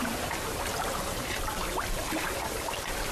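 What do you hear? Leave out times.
Small waves lapping and trickling at a lake shore, with scattered little splashes.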